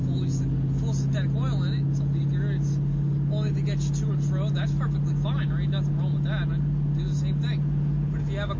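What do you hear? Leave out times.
Steady low drone of a car's engine and road noise inside the cabin while driving, with a man talking over it.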